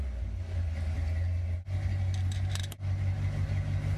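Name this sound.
truck engine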